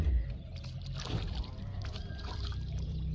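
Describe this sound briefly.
Domestic goose honking over and over.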